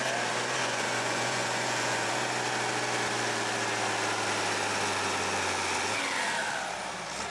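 SAME Titan 190 tractor engine running hard at high revs under full load, dragging a weighted pulling sled on a dirt track. Its low, steady note drops away about six seconds in, and the sound then fades as the engine comes off load.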